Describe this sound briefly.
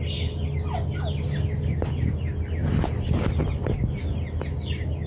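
Grey francolin (grey partridge) chicks peeping continuously, a rapid string of short, high, falling chirps, over a steady low hum.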